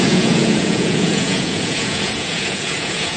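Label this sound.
tractor engine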